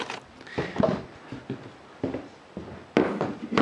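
Handling noise as a DeWalt drill battery pack is taken off its charger and carried: a handful of irregular plastic knocks and rustles, about five in all.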